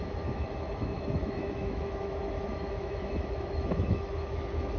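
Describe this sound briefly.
Aurizon freight train's diesel locomotives rumbling past slowly on street-running track, with the wheels squealing on the rails in drawn-out steady tones.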